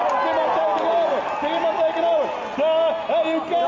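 A man's excited race commentary over a public-address loudspeaker, with crowd noise underneath.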